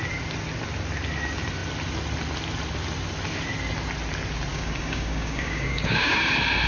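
Bread pathiri deep-frying in a pan of oil, a steady crackling sizzle. About five and a half seconds in, a louder call-like sound with several pitches lasts under a second.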